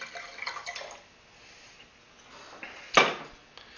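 Red wine pouring from a glass bottle into a wine glass for about the first second, fading out, then a single sharp knock about three seconds in as the bottle is set down on the table.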